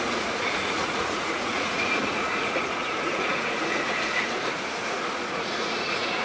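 Steam-hauled heritage passenger train rolling on the rails: a steady rumble of carriage wheels with faint thin high squealing tones, slowly fading.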